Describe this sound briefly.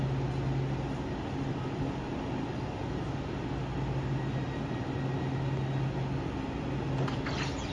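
An LA Metro Kinkisharyo P3010 light-rail train standing at the platform with its doors open, its onboard equipment giving a steady low hum.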